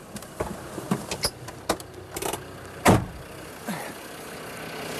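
Knocks and clanks on the metal body of an off-road vehicle as someone climbs up onto its roof, with one heavy thump about three seconds in. A steady engine sound comes up near the end.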